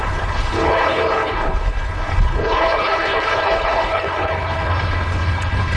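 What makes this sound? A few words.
freight train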